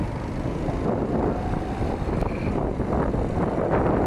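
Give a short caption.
Wind buffeting the microphone and road noise from a motorcycle riding at speed, a dense steady rumble.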